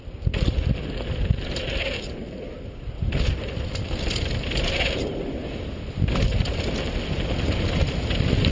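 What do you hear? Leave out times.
A downhill mountain bike ridden fast on a dusty dirt trail: tyres crunching over dirt and gravel and the bike rattling, under heavy wind buffeting on the camera microphone. The noise is loud and constant, briefly easing a few times.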